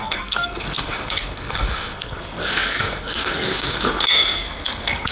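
Light clicks and clinks of shellfish half-shells and a utensil against a ceramic plate during eating, with one sharper clink about three and a half seconds in.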